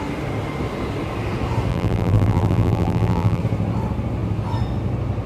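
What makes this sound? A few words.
motorcycle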